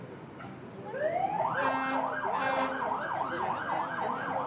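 An emergency vehicle's siren winds up about a second in and goes straight into a fast yelp, about three cycles a second. Two short horn blasts sound over it near two seconds in.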